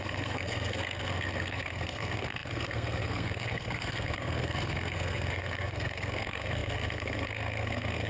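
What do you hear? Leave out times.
A vehicle engine runs at a steady speed on a gravel road, under a constant rushing noise of wind and tyres.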